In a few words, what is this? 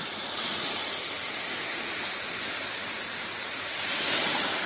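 sea waves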